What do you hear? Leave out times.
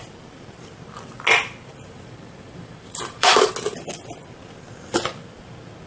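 Sparse sharp taps and knocks.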